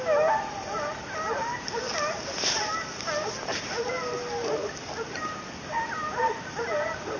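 A pack of boar-hunting hounds giving tongue faintly: many short, overlapping yelps and bays with no let-up. It is the cry of hounds working a wild boar.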